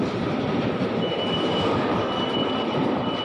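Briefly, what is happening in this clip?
Steady din of a busy underground railway station concourse.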